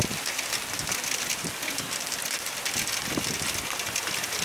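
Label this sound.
rain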